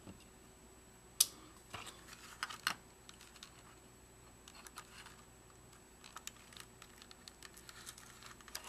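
Light plastic clicks and taps from the opened housing of a Vivitar 2800 flash being handled and probed with a small tool, scattered and irregular, with one sharper click about a second in.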